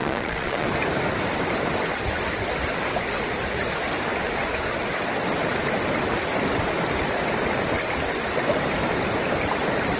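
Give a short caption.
Steady rushing of river water running under and beside the ice of a partly frozen river.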